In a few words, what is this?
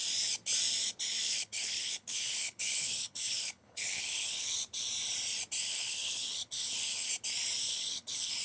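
spray can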